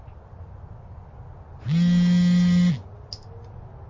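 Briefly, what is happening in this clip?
Smartphone vibrating on a wooden table for an incoming call.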